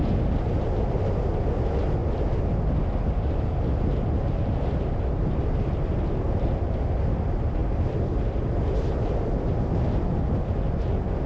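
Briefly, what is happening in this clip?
Steady driving noise of a car moving at an even speed: tyre, engine and wind noise blended into a constant low rumble that does not change.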